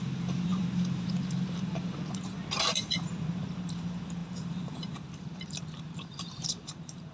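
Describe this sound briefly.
A man chewing a mouthful of papaya salad.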